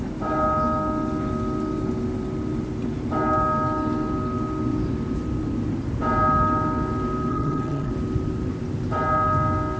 koeln, window, descending thunder & rain - koeln, st. severin, church bell
after a thunderstorm.
recorded june 22nd, 2008.
project: "hasenbrot - a private sound diary"